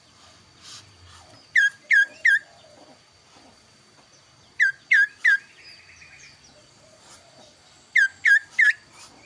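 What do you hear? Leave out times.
Kaso-kaso bird singing.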